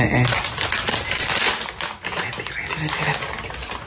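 Rapid crinkling and ticking from hands working with something at a kitchen counter, a dense run of small crackles.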